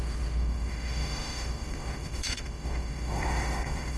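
Light clicks and clinks of fishing tackle (a baitcasting reel and spinnerbait) being handled, over a steady low rumble.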